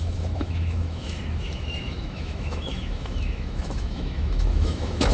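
Rustling and scraping of waders and plants as a person climbs down into a concrete pit, over a low steady rumble, with a few faint bird chirps in the middle and a short, louder scrape about five seconds in.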